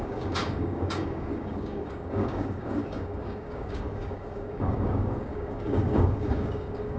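Keikyu 1000 series (1890 subseries) electric train running, heard from inside the car: a steady rumble of wheels on rail with a level motor hum, and a few sharp clicks from the track.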